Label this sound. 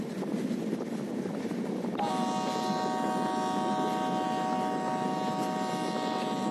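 train horn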